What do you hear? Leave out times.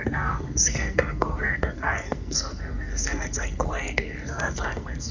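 A woman whispering close to the microphone.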